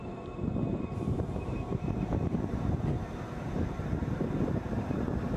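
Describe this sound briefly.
Train running along the track.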